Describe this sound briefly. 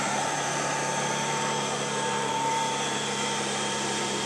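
1930s Kenmore Automatic upright vacuum cleaner running steadily over carpet, its motor giving a constant whine over an even rushing of air.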